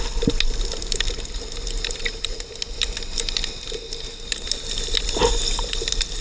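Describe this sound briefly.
Underwater sound picked up through a sealed action-camera housing: muffled water movement with scattered sharp clicks and crackles, over a faint steady hum.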